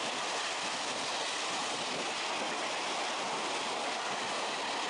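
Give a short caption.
Electric-locomotive-hauled Chu-Kuang express passenger train running through a station without stopping: a steady, loud rushing of wheels on rails as the locomotive and coaches pass.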